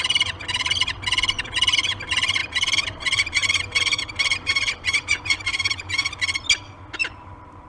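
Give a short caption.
Peregrine falcon pair calling during copulation.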